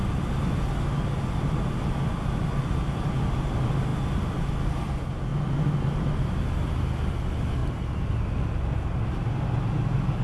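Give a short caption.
Motorcycle engine running steadily at road speed, mixed with wind and road noise on the microphone.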